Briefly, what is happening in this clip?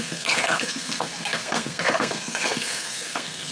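A steel spatula stirs and scrapes thick chicken curry around a metal kadai in irregular strokes, with a faint sizzle from the masala frying as it is sautéed until the oil separates.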